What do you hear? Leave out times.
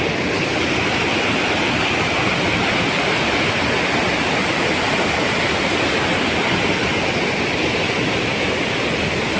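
Steady rushing of a waterfall cascading over rocks, close by and unbroken.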